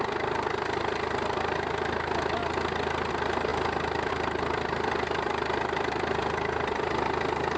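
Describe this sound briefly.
A threshing rig running steadily: the engine of a cross-motor Case tractor drives a threshing machine as oats are threshed. It is a dense, unchanging mechanical din with no breaks.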